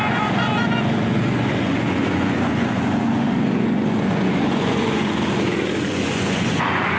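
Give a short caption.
A procession of heavy cruiser and touring motorcycles, including a trike, riding past one after another at highway speed, engines running steadily.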